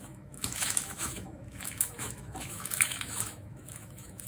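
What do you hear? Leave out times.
Clear slime packed with fishbowl beads being stretched and squeezed by hand, giving irregular crackling, crunching clicks as the beads rub together and the slime folds.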